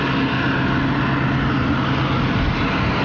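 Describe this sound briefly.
TE33AC diesel-electric locomotives, GE GEVO12 V12 engines, working hard under load as they haul a loaded freight train up a steep grade: a loud, steady engine drone.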